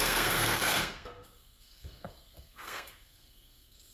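Electric drill running steadily while drilling a hole, winding down about a second in; after it, a few light knocks.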